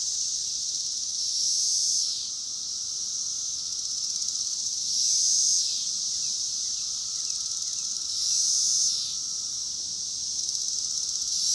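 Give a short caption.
Chorus of 17-year periodical cicadas.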